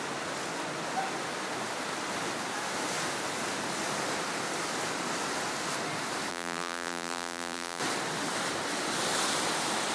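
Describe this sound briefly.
Shallow river rushing over rocks, a steady rush of water.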